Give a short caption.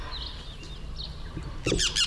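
Orange-fronted parakeets (Eupsittula canicularis) giving harsh, screeching calls.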